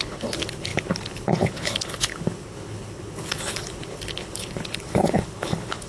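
A small dog chewing a homemade duck neck bone treat close to the microphone: irregular bites and crunches of bone, the loudest a little over a second in and a quick run of crunches about five seconds in.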